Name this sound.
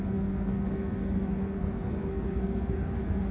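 machine hum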